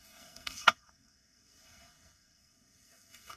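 Tarot cards being handled: a faint rustle of card stock and one short, sharp flick of a card about half a second in, then only faint sound.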